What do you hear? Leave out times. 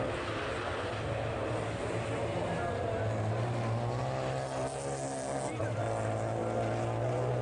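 Renault Clio rallycross cars racing on track, their engines revving, the pitch stepping up and down through gear changes as the cars go through the corners.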